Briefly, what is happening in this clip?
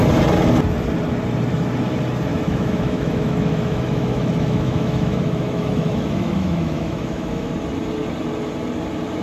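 Self-propelled feed mixer wagon's engine running hard while its front loading cutter mills silage from the bunker face, the pitch rising and falling with the load.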